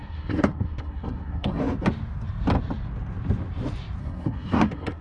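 A window motor and regulator assembly knocking and clunking inside a car door as it is worked into place, in irregular sharp knocks, a dozen or so, over a steady low hum.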